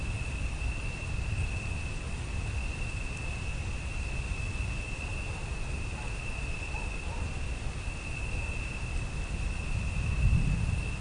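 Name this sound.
cricket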